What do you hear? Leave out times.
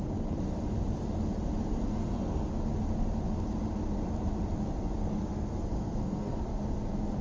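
Car engine and tyre noise heard from inside the cabin while driving along at a steady speed, a constant low rumble.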